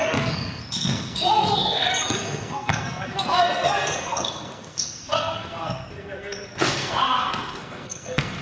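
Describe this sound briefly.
Basketball dribbled on a hardwood gym floor during play, repeated bounces echoing in a large hall, with players' voices calling out over it.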